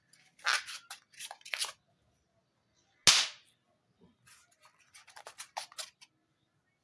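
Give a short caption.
Latex balloons popping one at a time.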